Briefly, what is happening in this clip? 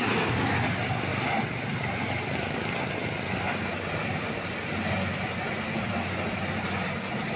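Kubota combine harvester running while harvesting corn.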